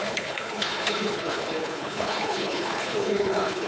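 People talking in the background, with a run of four or five sharp clicks about a quarter second apart in the first second.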